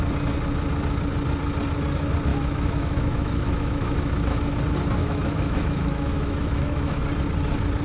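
Vehicle engines idling in stopped traffic: a steady low rumble with a constant hum running through it.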